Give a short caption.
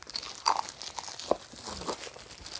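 Clear plastic shrink-wrap being torn and peeled off a cardboard phone box, crinkling and crackling in irregular short snaps.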